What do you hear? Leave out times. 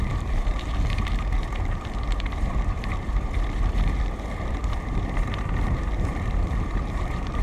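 Steady wind rush and low rumble from a camera riding on a moving vehicle along an asphalt road, with a faint steady hum.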